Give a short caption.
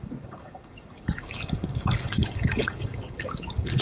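Pool water splashing and dripping as a Bernese mountain dog paddles to the edge and hauls itself onto the step, wet and carrying a ball.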